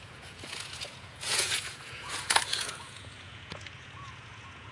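Two short crunching scuffs, about one and a half and two and a half seconds in, with a sharp click in the second, over a faint low background. No engine is running.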